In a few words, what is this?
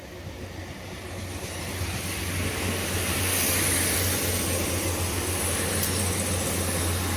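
train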